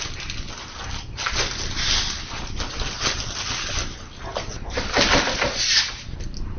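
Crinkling and rustling of wrapping and packing material being worked free from the end of a cardboard shipping tube, in irregular bursts with brief lulls.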